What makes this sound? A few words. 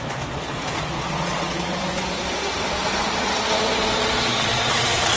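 model train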